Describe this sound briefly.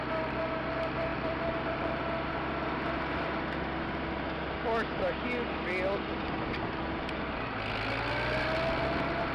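1956 Farmall Cub's four-cylinder engine running steadily as the tractor is driven.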